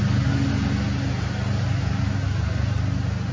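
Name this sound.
motor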